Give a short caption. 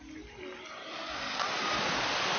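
Sea surf washing onto a sandy beach.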